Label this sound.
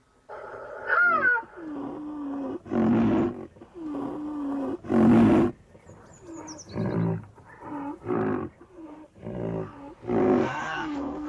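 rhino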